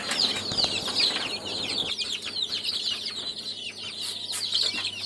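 A large flock of ten-day-old chicks peeping: many short, high, downward-sliding peeps overlapping in a continuous chorus.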